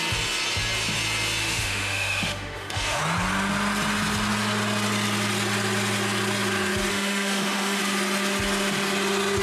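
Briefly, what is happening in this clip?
Benchtop table saw running through plywood.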